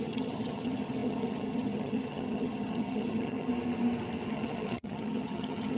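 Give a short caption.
Hot oil in a deep fryer bubbling and sizzling steadily as cornmeal-breaded catfish pieces fry, over a steady low hum.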